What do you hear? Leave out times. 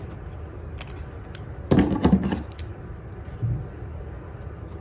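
Paper snips cutting a small strip of cardstock: a few quiet, short snips with light clicks of paper and tools being handled.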